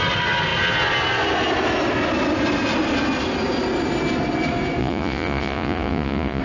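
Airbus A319's twin CFM56 turbofans at takeoff thrust as the jet lifts off and climbs away: a loud, steady jet rumble with whining fan tones that slide down in pitch as it passes.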